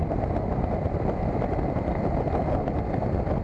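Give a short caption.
Loud, steady wind noise buffeting the built-in microphone of a cheap helmet-mounted action camera on a motorcycle at road speed, with the 2012 KTM 990 SMT's engine running beneath it.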